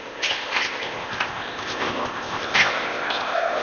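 Ice hockey rink ambience during a face-off: skates scraping on the ice, with a few sharp clacks of sticks on the puck, the first about half a second in.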